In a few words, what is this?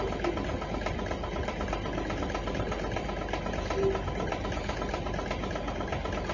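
computer clicks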